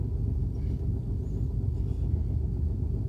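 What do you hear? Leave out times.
City bus engine and road noise heard from inside the cabin as the bus drives along: a steady low rumble.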